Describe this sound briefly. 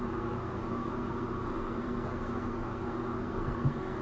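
Steady low electrical hum made of several held tones.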